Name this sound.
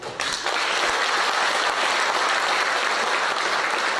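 audience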